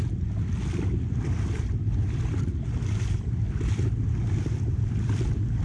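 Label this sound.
wading footsteps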